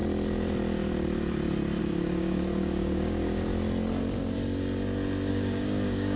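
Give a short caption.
Kawasaki KLX300R's single-cylinder four-stroke engine running steadily under way at riding revs.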